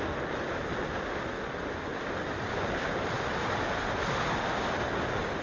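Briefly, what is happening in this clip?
Rushing wind and airflow buffeting the microphone of a keychain camera riding on an unpowered slope-soaring glider in flight.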